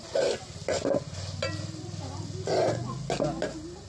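A metal spoon stirring a thick mushroom fry in a metal pot: two scraping strokes through the food and several sharp clinks of the spoon against the pot, over a faint sizzle from the cooking pan.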